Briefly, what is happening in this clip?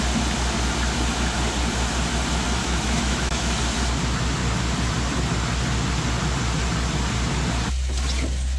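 Grain truck's engine running under way on gravel and dirt roads, its sound changing abruptly several times.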